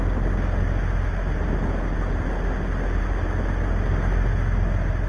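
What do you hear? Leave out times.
Sportfishing boat's engines running steadily under way, a heavy low rumble with wind on the microphone.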